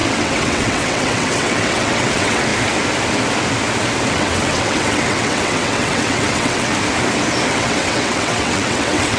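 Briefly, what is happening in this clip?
Heavy rain falling steadily on tree foliage and the ground: an even, unbroken hiss.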